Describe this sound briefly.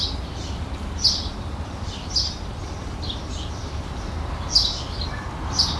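Canaries chirping in short, high calls.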